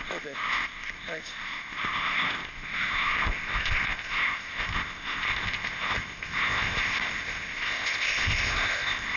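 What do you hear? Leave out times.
Rossignol S7 powder skis carving and scraping down firm snow on a gated race course, with a steady rush of wind over the body-mounted microphone.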